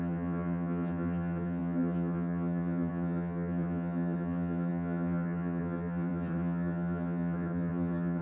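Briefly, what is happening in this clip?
Steady cabin noise of an Airbus airliner in cruise: the jet engines' drone and the rush of air around the fuselage, heard from inside the cabin, with a few faint steady whining tones above it.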